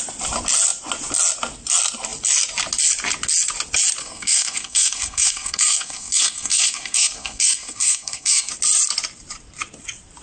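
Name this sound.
ratchet wrench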